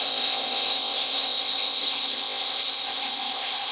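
Electric kitchen mixer grinder running at a steady speed, grinding mint leaves in its jar: a loud, even motor whine over a strong hiss.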